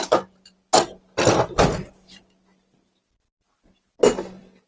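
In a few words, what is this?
tool handling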